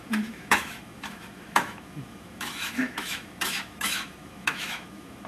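Slotted spatula scraping and tapping against a stainless steel skillet while a thick, pudding-like egg mixture is stirred, in irregular clicks and short scrapes, a few each second.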